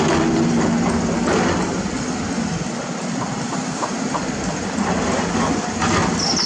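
CAT 320D hydraulic excavator's diesel engine running under load as the bucket scoops and lifts soil and broken concrete, with scraping and clattering of debris. A high squeal comes in near the end.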